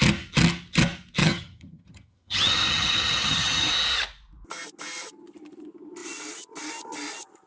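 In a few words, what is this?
cordless drill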